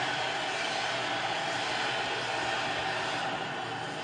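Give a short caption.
A loud, steady din of a big crowd with sustained droning tones in it, played back over a sound system as stadium atmosphere.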